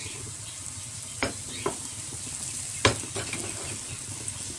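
Potato patties (aloo tikki) frying with a steady sizzle in oil on a non-stick tawa griddle. There are three light taps about one and a half, two and three seconds in as more patties are set down on the pan.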